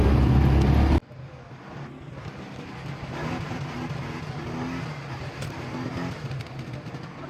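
A small vehicle engine running, loud and rumbling with wind-like noise over it, cuts off abruptly under one and a half seconds in. A quieter, steady engine hum follows.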